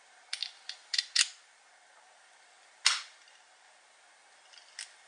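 Metal key being pushed into a clear acrylic practice padlock and turned: a quick run of small clicks as the key slides in over the pins, then one louder, sharper click about three seconds in as the lock opens, and a faint click near the end.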